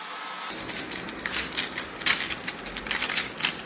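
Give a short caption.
Scattered light clicks and clinks of metal dalgona tools and pieces of brittle sugar candy on a stainless steel tray.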